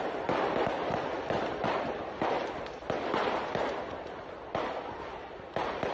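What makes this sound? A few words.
fireworks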